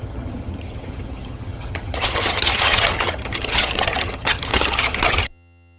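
Thin white paper food wrapper crinkling and crackling as hands unwrap a sandwich. It starts about two seconds in after faint room tone and cuts off suddenly near the end.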